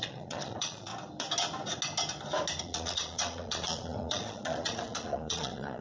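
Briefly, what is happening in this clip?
Metallic clicking and clatter from a foot-pumped hydraulic scissor lift for motorcycles as it is worked.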